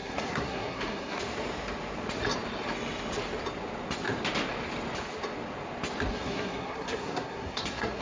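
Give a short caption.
Automatic jar labeling machine and its conveyor running, a steady mechanical noise with frequent irregular clicks and knocks as the glass jars move along the belt.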